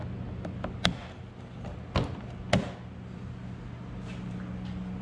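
Three sharp plastic snaps over about two seconds as pop-tab fasteners and a plastic body panel of a Yamaha Kodiak 700 ATV are pried loose, over a steady low hum.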